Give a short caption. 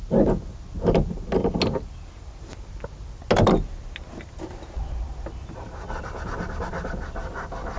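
Mini tubing cutter turned around a copper pipe stub, a faint steady rhythmic scraping as the wheel scores through the copper.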